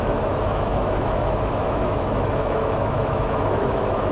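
Steady rushing of a gas stove burner on a raised flame under a pan of curry at the boil.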